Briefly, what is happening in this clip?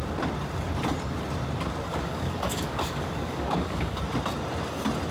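Narrow-gauge steam train running, heard from an open coach: a steady rumble of wheels with irregular clicks over the rail joints.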